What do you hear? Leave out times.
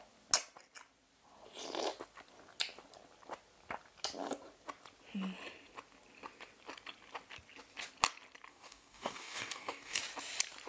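Close-miked eating of razor clams in fermented-fish sauce: loud sucking and slurping of the meat and sauce from the shells, with crunchy chewing clicks in between.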